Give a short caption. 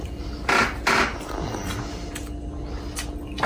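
Plastic spoon scraping and stirring rice in a plastic tub.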